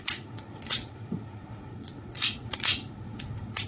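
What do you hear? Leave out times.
Magnetically modified infinity cube, a plastic folding fidget cube fitted with magnets, being flipped by hand.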